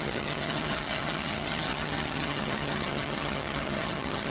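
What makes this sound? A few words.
tractor engine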